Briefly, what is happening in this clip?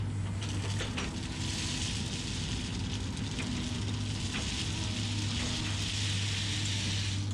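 Caterpillar excavator's diesel engine running steadily, heard from inside the cab, with a higher tone that comes and goes as the hydraulics work the boom and bucket. Crushed driveway rock hisses and rattles as the bucket scoops and dumps it.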